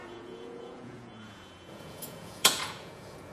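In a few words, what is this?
lamp switch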